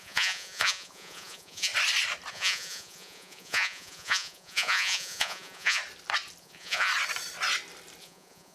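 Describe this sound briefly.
Metal fork stirring and mashing wet chicken salad in a plastic mixing bowl.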